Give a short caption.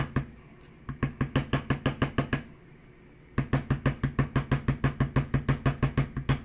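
Mallet tapping a leather-tooling stamp into leather laid on a marble slab.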